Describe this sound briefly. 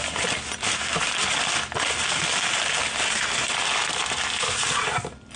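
Brown paper crinkling and rustling as it is folded by hand around a block of cheese.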